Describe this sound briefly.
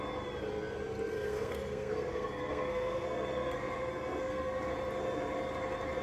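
Vertical slow juicer running steadily: its motor whirs with a hum that wavers slightly in pitch as the auger squeezes fruit and pushes out pulp.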